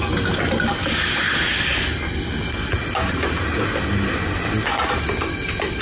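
Scattered small clicks and rustling as hands work on a motorcycle's wiring and LED fittings, with a brief rustle about a second in, over a faint low hum.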